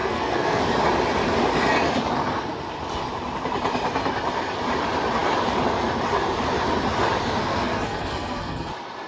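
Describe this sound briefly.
Coaches of an express passenger train passing at speed close to the track, a steady rush of wheel and air noise with the clickety-clack of wheels over rail joints.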